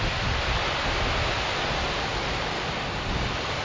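Wind buffeting the camera microphone: a steady rushing noise with an uneven, gusting low rumble.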